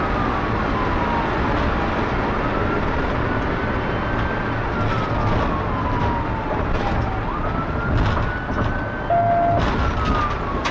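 Police car siren on a slow wail, each cycle climbing quickly, holding, then gliding down, repeating about every four seconds, heard from inside the cruiser over engine and road noise. A short steady tone sounds about nine and a half seconds in, with a few sharp clicks.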